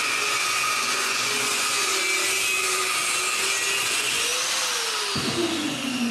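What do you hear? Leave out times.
Small corded angle grinder cutting into a microwave magnetron held in a vise.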